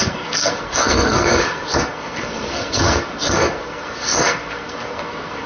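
A person slurping noodles: a run of short, airy slurps, the longest about half a second in, with quieter gaps between.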